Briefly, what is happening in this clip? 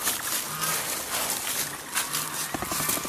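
Dry fallen leaves crunching and rustling under capybaras' feet, with twigs being dragged and swung through them.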